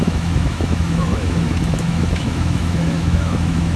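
Lamborghini Aventador's V12 engine idling, heard from inside the cabin as a steady low hum, with the air-conditioning fan blowing.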